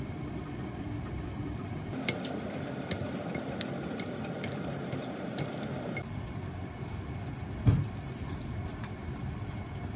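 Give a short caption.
Wooden spoon clicking against a white ceramic bowl while tossing potato chunks.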